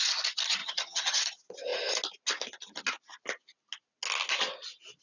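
Hands handling small packaging: rustling, crinkling and light clicks of plastic and cardboard, with one sharp knock near the end.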